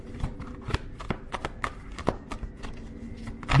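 A tarot deck being shuffled by hand: a string of quick, irregular card clicks and flutters.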